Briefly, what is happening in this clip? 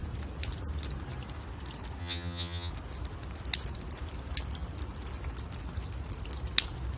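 Rain dripping.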